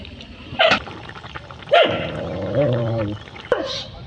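An animal calling: two short, loud calls about a second apart, then a softer, wavering pitched call.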